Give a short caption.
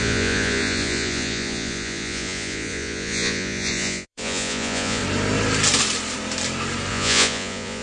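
Brush cutter engine running as it cuts tall grass and brush, its note rising and falling as it revs.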